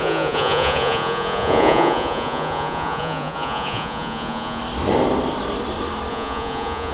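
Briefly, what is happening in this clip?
Drag cars running at full throttle down the strip, among them a Whipple-supercharged Ford Mustang GT's V8. The engine sound slowly fades as they pull away.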